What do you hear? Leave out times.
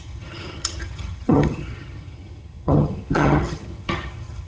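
Handling noise of a stretched canvas on a wooden tabletop: light clicks and rustles.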